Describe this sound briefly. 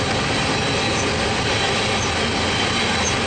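Empty coal hopper cars of a freight train rolling past at steady speed: a continuous rumble and clatter of steel wheels on rail.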